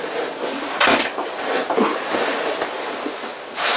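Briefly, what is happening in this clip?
A hand-turned die in a die stock cutting an M10 thread on an aluminium rod: scattered sharp metallic clicks and creaks, with faint scraping, as the die is turned.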